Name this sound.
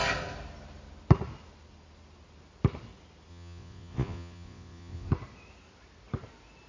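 basketball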